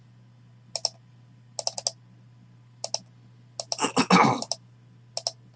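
Computer mouse and keyboard clicks, sharp and scattered, mostly in pairs and threes, over a faint steady electrical hum. About three and a half seconds in there is a louder, longer burst of noise lasting under a second.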